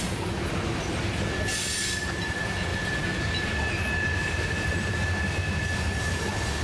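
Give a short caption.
Freight train cars rolling past on a curve.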